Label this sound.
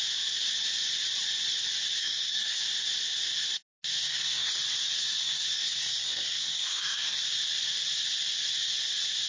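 insects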